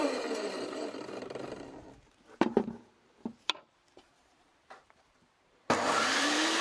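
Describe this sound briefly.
VEVOR 1800 W portable table saw ripping wood, its motor note steady under load.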